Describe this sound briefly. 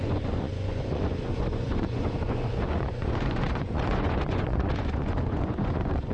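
Kawasaki Ninja 500R's parallel-twin engine running while riding, holding fairly steady revs.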